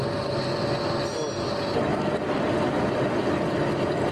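Metal lathe running under a cutting pass as it turns a stepped cylindrical part: a steady machine noise with a held high whine that fades out about two seconds in.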